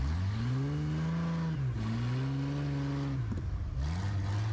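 Off-road 4x4's engine revving in three surges, climbing in pitch, holding, then dropping back each time.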